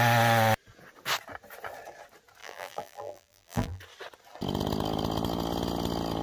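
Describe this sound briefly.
Chainsaw mounted in a Granberg Alaskan mill makes a first lengthwise cut along a log, guided by a board nailed on top.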